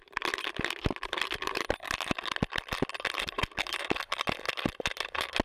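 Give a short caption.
Rapid, continuous rattling and knocking of a GoPro camera strapped to a running dog, the camera mount jolting with every stride.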